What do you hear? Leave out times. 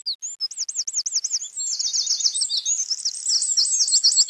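A songbird singing faintly.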